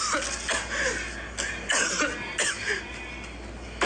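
A woman's short, sharp vocal bursts, like coughs or stifled laughs, four of them, fading to a quieter stretch near the end.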